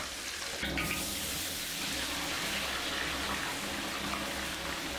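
Sliced potatoes deep-frying in a wok of hot oil: a steady, dense sizzle and bubbling that grows louder about a second in.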